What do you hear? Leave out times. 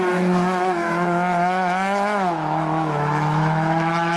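Rally car engines revving hard through tight corners, the pitch climbing and dropping with throttle and gear changes. The loudest pass comes early.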